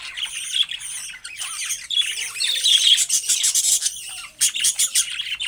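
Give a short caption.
A flock of budgerigars chattering without a break, warbles and chirps mixed with bursts of rapid clicking.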